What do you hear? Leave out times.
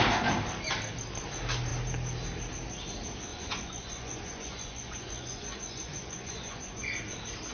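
Metal clinks of a steel ladle and skewer against a cooking pot and a steel serving tray as a cooked head-and-trotters piece is lifted out of the broth.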